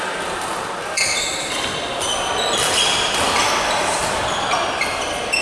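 Badminton rally on an indoor court: sneakers squeaking in short chirps on the court floor, with racket strikes on the shuttlecock, the sharpest about a second in.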